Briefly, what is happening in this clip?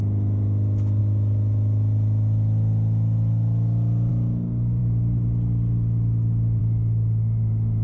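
Porsche 944's four-cylinder engine under way, heard from inside the cabin.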